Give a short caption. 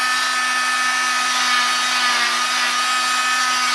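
Oscillating cast saw cutting a fiberglass leg cast.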